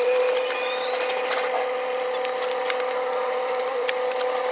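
A steady, even-pitched mechanical whine from a running motor, with a few faint clicks and knocks.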